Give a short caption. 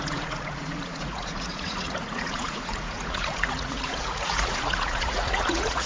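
Shallow, fast river water flowing and gurgling around a wading angler, with irregular louder splashes and gurgles.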